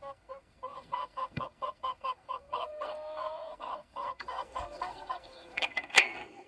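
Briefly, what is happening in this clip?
Domestic hens clucking.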